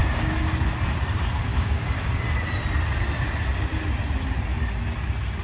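TGV high-speed train passing and moving away: a steady rush of wheel and air noise with a high whine that slowly falls in pitch, fading gradually.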